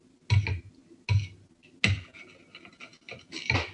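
Spoon stirring a thick peanut butter and coconut milk dressing in a small ceramic bowl, scraping against the bowl in four short strokes with brief pauses between them.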